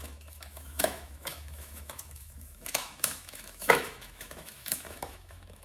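A cardboard box and its foil inner packet being handled and opened by hand, crinkling, with a string of sharp crackles and clicks. The loudest comes about three and a half seconds in.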